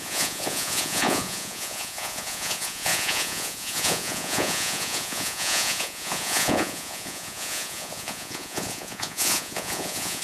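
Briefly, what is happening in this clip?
Rustling and handling noise of a caving tackle bag and a ground mat being worked, with scattered sharp knocks.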